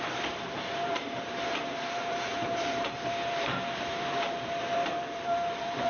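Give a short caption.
Train of steel ladle cars hauled by an SY steam shunting locomotive rolling past on rails: a steady rumbling rattle with frequent irregular metallic clanks and knocks, and a steady thin high whine.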